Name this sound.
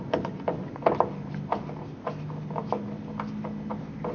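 screwdriver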